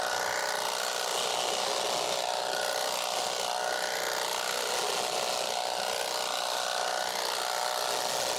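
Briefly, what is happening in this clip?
Battery-powered handheld tea-plucking machine running steadily, its electric motor driving the cutter as it shears tea shoots off the bushes.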